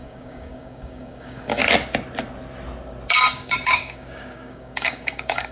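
Sharp plastic clicks and knocks of a battery being handled and pressed into the battery bay of a Syrp Genie II Linear motion-control unit. There are a few separate clicks, and the loudest cluster comes about three and a half seconds in.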